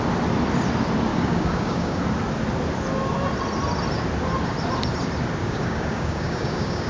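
Steady low outdoor background rumble, with faint, high, rapid bird trills repeating every second or two from about three seconds in.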